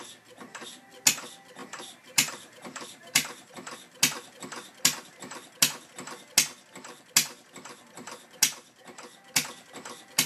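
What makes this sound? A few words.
engine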